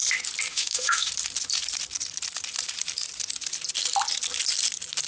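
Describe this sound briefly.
Water dripping: a scatter of clear drops plopping into water, each with a quick bend in pitch, over a constant fine crackle of small drips.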